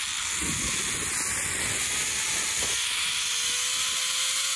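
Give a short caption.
Zip-line trolley running along the steel cable, with wind rushing over a handheld phone's microphone: a loud, steady hiss.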